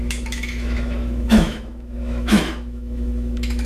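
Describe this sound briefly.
Paint and solvent fumes on a canvas igniting in loud rushing whooshes of flame.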